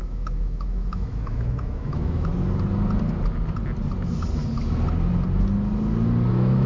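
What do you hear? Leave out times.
2023 Subaru BRZ's flat-four engine heard from inside the cabin.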